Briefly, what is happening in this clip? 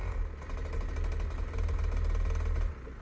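Rotax two-stroke kart engine heard from the driver's seat.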